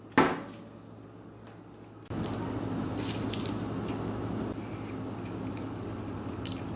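A short knock about half a second in, then from about two seconds in a man biting into and chewing a crisp-fried hash brown and cheese quesadilla, with wet mouth sounds and a few crunches.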